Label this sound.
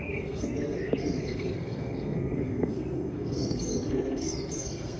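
bird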